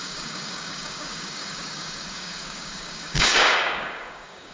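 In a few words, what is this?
rifle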